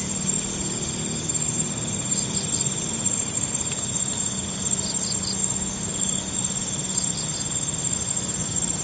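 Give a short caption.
Insects trilling continuously in a high, steady tone.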